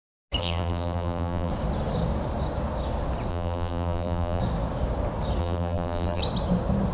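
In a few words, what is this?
bird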